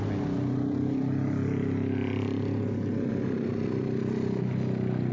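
Large truck's engine idling, a steady low hum.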